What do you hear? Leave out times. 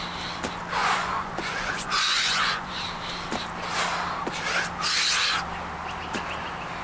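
A man's heavy, forceful breathing during burpees.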